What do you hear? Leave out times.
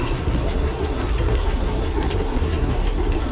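Diesel engine of an MVTV-2 overhead-line maintenance railcar running steadily, heard inside the driver's cab.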